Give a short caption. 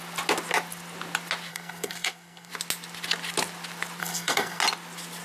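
Plastic push-pin clips along the lower lip of a Honda Pilot's front bumper being pried out with a screwdriver and trim tool: a string of irregular sharp plastic clicks and snaps as the centre buttons pop up and the retainers come free.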